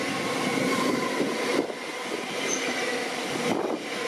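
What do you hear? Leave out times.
Trains passing on an electrified main line.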